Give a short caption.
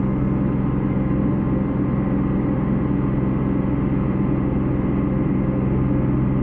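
Tractor engine running at a steady speed, under load while pushing snow with a front-mounted plow.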